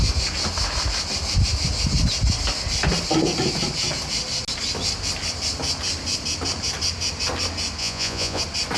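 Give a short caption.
A steady chorus of insects with a fast, even pulse.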